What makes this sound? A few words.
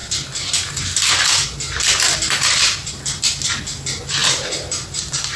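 piping bag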